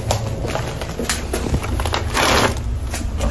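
Footsteps on a concrete walkway and a cardboard package being set down on a doormat, with a short rustling scrape just under two and a half seconds in, the loudest sound.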